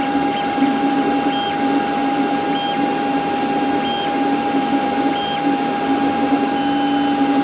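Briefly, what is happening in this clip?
Creality CR-X dual-extruder 3D printer printing: its stepper motors whir through short moves in shifting pitches over a steady high hum.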